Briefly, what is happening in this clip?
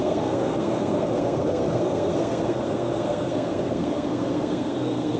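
Gas forge burner running with a steady, unbroken rush while a knife blade heats in it to hardening temperature.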